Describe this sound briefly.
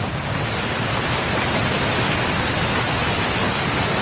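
Steady rain.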